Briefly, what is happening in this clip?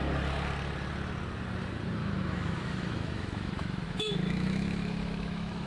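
Motor scooter engines running on the move.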